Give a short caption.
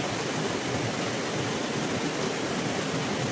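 Steady rushing of a rocky mountain stream.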